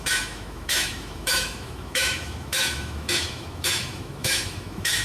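Rhythmic clattering: nine sharp, rattling strokes, evenly spaced at close to two a second.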